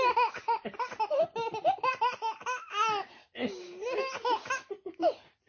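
Baby laughing in quick repeated bursts of high-pitched giggles, with a short break about three and a half seconds in.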